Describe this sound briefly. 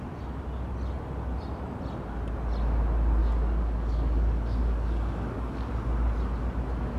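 Outdoor city ambience.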